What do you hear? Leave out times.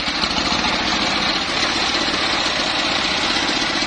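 Homemade engine-driven circular saw bench running steadily as its blade rips lengthwise through teak logs.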